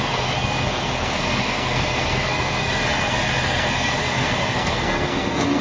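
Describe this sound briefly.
Heavy truck engine running steadily with a strong steady hum.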